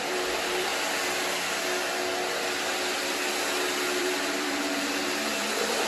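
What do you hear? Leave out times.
Electric single-disc rotary scrubber running steadily, its brush scrubbing a foam-soaked rug: a steady motor hum over an even rushing noise.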